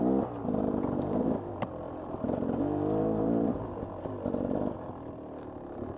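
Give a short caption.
Dirt bike engine revving in repeated surges as the rider works the throttle along a rough trail. After about half the time it settles to a steady, quieter low-throttle running note.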